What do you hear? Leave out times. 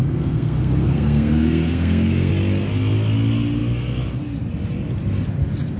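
Steady rumble of street traffic, with a motor vehicle's engine revving up.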